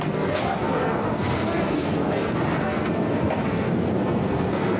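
Sawmill stepped log feeder running: a steady, dense mechanical rumble with scattered knocks as logs roll and bump over the steel steps.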